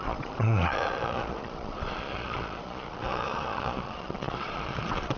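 Footsteps and wind noise on the microphone during a walk, with one short, low voiced sound less than a second in.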